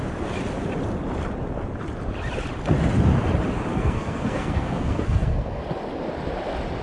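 Small surf waves breaking and washing up the beach close by, with wind buffeting the microphone; the wash swells about two and a half seconds in.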